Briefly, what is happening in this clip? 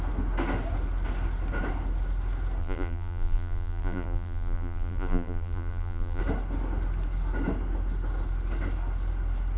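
Diesel railcar running along single track, heard from the driver's cab: a steady low rumble with the clack of the wheels over rail joints coming irregularly throughout.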